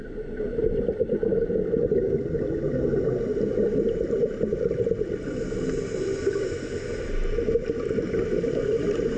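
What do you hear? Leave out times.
Underwater sound picked up by a diver's camera.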